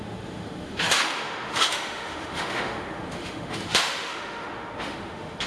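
A tall stepladder being shifted across the floor and climbed: about five sharp knocks and clatters, the loudest a little past the middle and a smaller one near the end.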